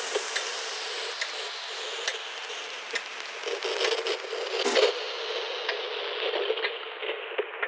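Outro texture of a future bass track: a crackling noise bed with scattered clicks, one louder crack about four and a half seconds in. The treble is steadily filtered away as it fades out.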